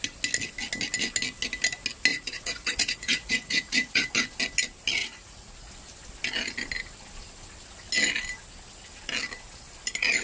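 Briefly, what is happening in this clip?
Metal spoon stirring beaten raw egg in a ceramic bowl, scraping and clinking against the bowl.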